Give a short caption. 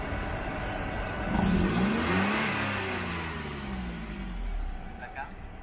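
Perodua Axia's small three-cylinder engine, breathing through a newly fitted stainless steel extractor header, idles steadily.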